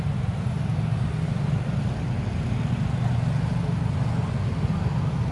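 Steady low rumble of outdoor background noise, without distinct events.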